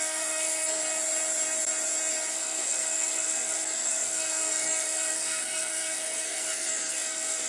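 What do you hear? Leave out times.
Handheld craft heat tool running steadily, its small fan motor humming with a steady pitch under a rush of hot air, as it dries a still-wet layer of acrylic paint.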